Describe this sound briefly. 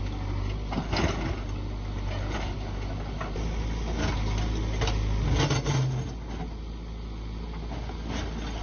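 JCB backhoe loader's diesel engine running steadily under load.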